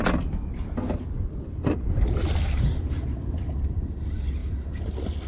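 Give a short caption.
Wind buffeting the microphone as a steady low rumble, with a hooked red drum splashing at the surface beside the boat.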